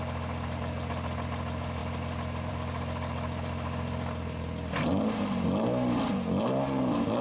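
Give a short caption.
BMW 3 Series (E36) hillclimb race car's engine idling steadily.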